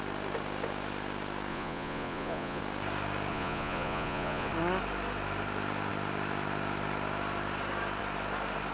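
Steady low hum with a hiss, unbroken through the whole stretch, with a brief rising chirp about four and a half seconds in.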